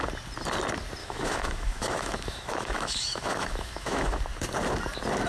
Soundscapes > Nature
Walking over black tarp while softly raining 10/23/2021
sound of walking over a large tarp while raining
bare-feet, farm, farmlife, field-recording, sof-rain, steps, walk, walking, walking-sound